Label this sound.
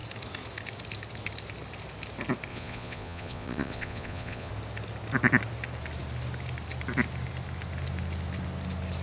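sheep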